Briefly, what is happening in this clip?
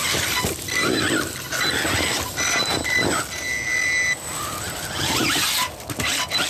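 Electric RC rock bouncer driven in short bursts of throttle: its motor and drivetrain whine, while the tyres and chassis clatter and knock repeatedly over rocks and dirt.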